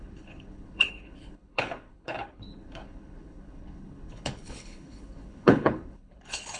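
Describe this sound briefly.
Dishes and kitchen utensils being handled.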